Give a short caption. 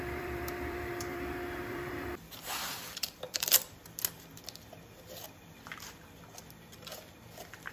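Drill press running with a steady hum while counterboring a screw hole in a wooden block.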